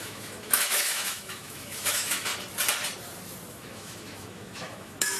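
Metal utensil scraping and clattering in a frying pan as penne in tomato sauce is stirred and tossed over a gas burner, in several short bursts.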